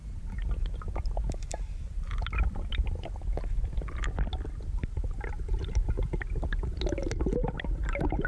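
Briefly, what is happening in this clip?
Underwater recording: a steady low rumble of water moving around the camera.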